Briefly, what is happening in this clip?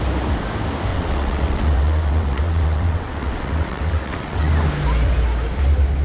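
Small sea waves breaking and washing up the sand in a steady surf wash, with wind buffeting the microphone in an uneven low rumble.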